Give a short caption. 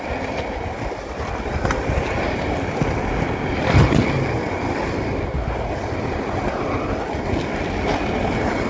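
Wind buffeting a phone's microphone outdoors: a steady low rumble.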